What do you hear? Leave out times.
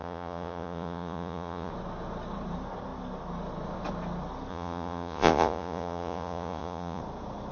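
2012 Freightliner Cascadia tractor's diesel engine running steadily at low speed.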